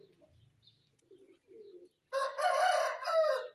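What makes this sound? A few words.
rooster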